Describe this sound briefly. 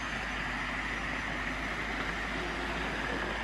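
Diesel engine of a loaded MAN logging truck working as it drives through a river, getting louder as it approaches.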